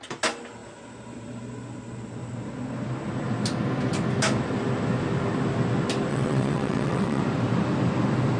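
Clicks as a gas stove burner under an empty wok is lit, then a steady rushing hum that builds over about three seconds and holds, with a few light taps in the middle.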